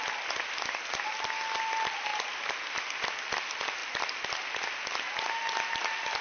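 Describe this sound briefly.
Theatre audience applauding steadily.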